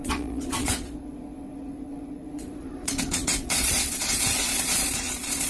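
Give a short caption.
Electric arc welder laying a weld bead on a steel lawn mower deck to fill in a crack.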